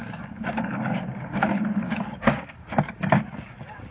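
Scuffling and rustling in a leafy hedge, then three sharp knocks about two and a half to three and a half seconds in.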